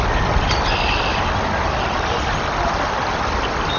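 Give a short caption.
Steady outdoor rumble of wind or distant traffic.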